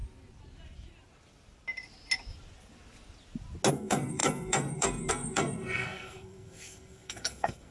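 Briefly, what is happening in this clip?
Hammer blows on the steel planetary ring gear of a Cat 434E backhoe loader's wheel hub, tapping it into place.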